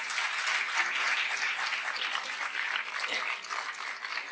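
Audience applauding, starting suddenly and easing off slightly near the end.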